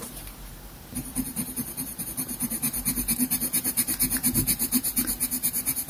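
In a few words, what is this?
coloured pencil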